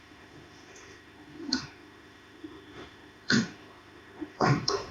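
Computer mouse clicking in a quiet room: a few short, sharp clicks spread out, with three in quick succession about four and a half seconds in.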